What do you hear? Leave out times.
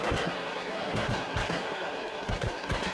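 Passenger train carriage heard from inside: a steady rumbling rush with the clickety-clack of the wheels knocking over rail joints in quick groups of two or three.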